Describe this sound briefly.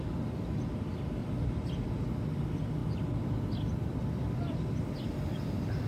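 Steady low outdoor rumble with a faint steady hum, and faint short high chirps scattered through it.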